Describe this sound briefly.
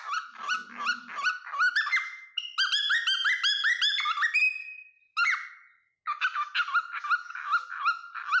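Cockatiel singing and chattering in bouts of fast warbling phrases.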